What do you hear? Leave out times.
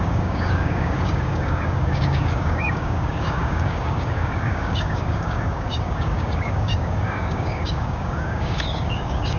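Birds calling again and again in short, scattered calls, several curving up or down in pitch, over a steady low rumble.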